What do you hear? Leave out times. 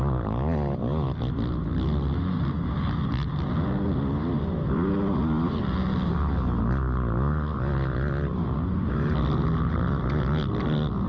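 Yamaha YFZ450R race quads' single-cylinder four-stroke engines revving hard, pitch rising and falling as the riders accelerate and shift through the track.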